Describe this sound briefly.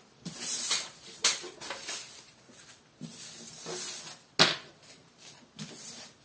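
Tarot cards being slid and gathered up off a wooden tabletop by hand: scattered swishes of card on wood and light knocks.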